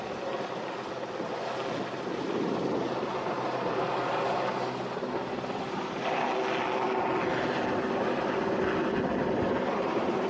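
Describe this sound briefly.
Westland Sea King helicopter flying overhead, its twin turboshaft engines and rotors running.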